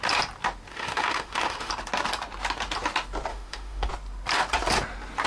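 Hard plastic fishing lures and their packaging being handled and set down: a run of irregular light clicks and taps, a few louder ones about a second in and near the end.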